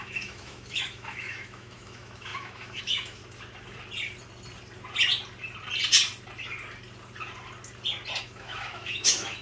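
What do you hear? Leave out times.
Budgerigars chirping and chattering: a scatter of short, sharp calls throughout, over a faint steady low hum.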